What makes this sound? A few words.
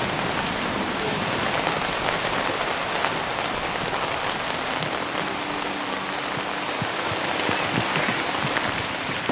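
rain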